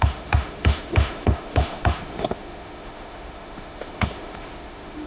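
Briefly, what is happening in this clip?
Fixed-blade bushcraft knife being batoned into a branch with a short wooden stick.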